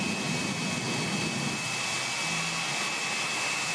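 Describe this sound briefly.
Jet engines of jet-powered show vehicles built as steam locomotives, running loud with a steady high whine.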